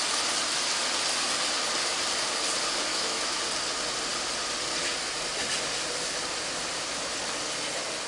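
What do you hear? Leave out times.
Several LEGO trains running on plastic track: a steady whir of their small electric motors and rolling wheels, with a faint steady whine on top.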